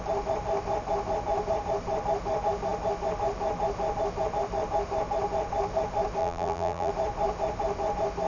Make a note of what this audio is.
Computer - Desktop - CD - Search
CD drive on computer struggles to read CD data. Tracking mechanism can be heard constantly moving backwards and forwards.
cd-head, cdrom, cd-rom, cd, pc, cd-search, desktop, computer